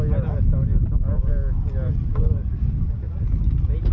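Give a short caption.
Steady low rumble of wind buffeting the microphone in an open field.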